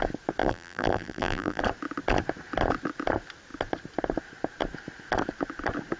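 Footsteps crunching on stony, gravelly ground at a quick walk or jog, an irregular run of sharp steps, two to four a second.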